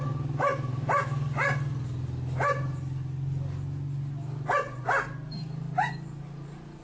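A dog barking repeatedly, about eight short barks at uneven intervals, over a steady low hum that fades out near the end.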